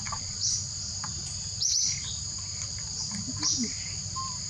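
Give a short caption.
Outdoor forest ambience.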